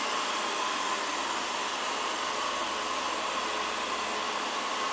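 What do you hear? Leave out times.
ILIFE LL-306 (X500) robot vacuum cleaner running on a tile floor.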